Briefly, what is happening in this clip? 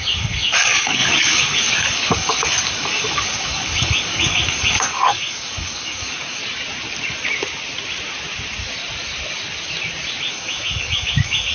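Rural outdoor ambience: runs of rapid, evenly repeated high chirping come and go, over a low rumble of wind.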